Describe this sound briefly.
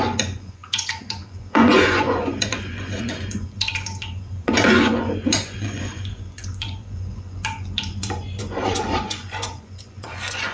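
Metal ladle stirring and scraping thick, sweetened milk in a non-stick kadai as it warms, with irregular clicks and knocks of the ladle against the pan over a steady low hum.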